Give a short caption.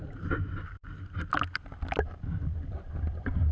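Scuba breathing through a regulator underwater: a short hiss of inhalation.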